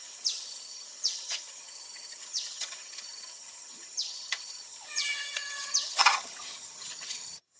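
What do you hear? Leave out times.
A domestic cat meowing again and again in short calls that drop in pitch, coming in several runs, with light clicks and knocks between them.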